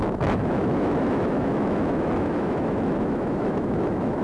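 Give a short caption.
Loud, steady wind buffeting the microphone of a camera moving along a road, a rushing noise that fills the track.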